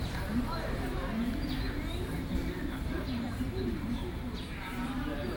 Ln., He 1st Rd., Zhongzheng Dist., Keelung City - Small roadway
Small roadway, In front of the temple, TV broadcast audio
Keelung City, Taiwan, 4 August 2016